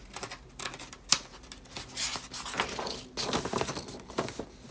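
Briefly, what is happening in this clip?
Printed paper pages rustling and crinkling as hands lift a page, turn it and smooth it flat.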